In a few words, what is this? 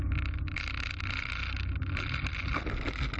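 aircraft engine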